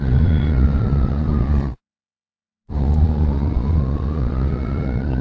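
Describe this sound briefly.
A siren's slow rising and falling wail over a low rumble, cut off abruptly into dead silence.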